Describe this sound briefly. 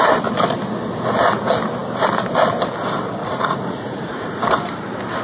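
Shovel digging into lawn soil: a series of short crunching scrapes as the blade cuts through turf and dirt and soil is lifted out of the hole.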